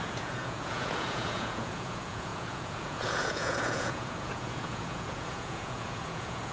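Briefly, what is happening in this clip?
Insects trilling steadily on one high pitch through the night air.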